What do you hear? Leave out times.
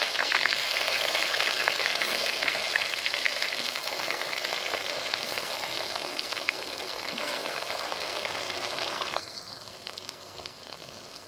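Flour-coated tempeh pieces frying in hot oil in a pan, a dense crackling sizzle.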